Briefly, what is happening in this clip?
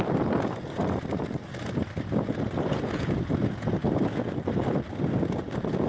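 Riding along a rough dirt road in a moving vehicle.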